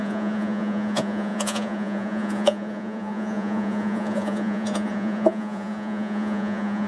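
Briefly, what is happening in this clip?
Steady low hum with a kitchen knife on a wooden chopping block.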